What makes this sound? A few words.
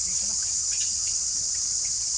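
insects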